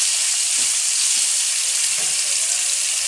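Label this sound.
frying chicken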